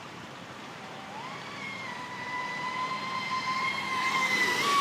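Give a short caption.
Traxxas Spartan RC speedboat's brushless motor whining at speed.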